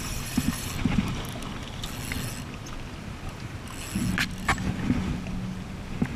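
Lake water lapping against the rocks of a breakwall, a steady low wash, with two sharp clicks about four and a half seconds in.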